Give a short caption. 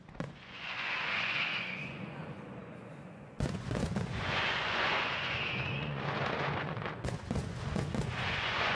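Fireworks display: aerial shells going off in a dense run of sharp cracks and bangs.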